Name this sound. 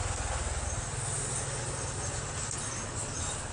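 vehicle engine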